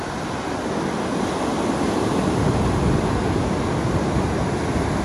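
Ocean surf breaking and washing up a sandy beach, with wind buffeting the microphone in a steady, rumbling rush.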